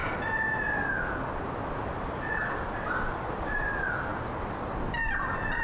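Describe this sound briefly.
Birds calling outdoors.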